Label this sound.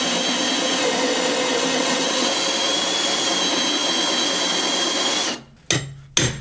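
hole saw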